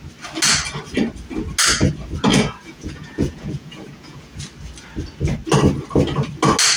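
Screwdriver working a screw on a metal conduit connector at a steel ceiling box: a run of small clicks, with five louder short metal scrapes.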